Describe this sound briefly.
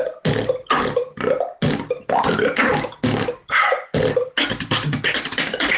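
Solo beatboxing heard over a voice-chat connection: a fast, dense run of sharp kick and snare hits with a hummed tone running under them.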